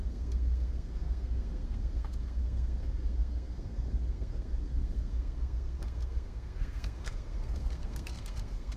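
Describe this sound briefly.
Steady low rumble of a moving passenger train heard from inside the coach.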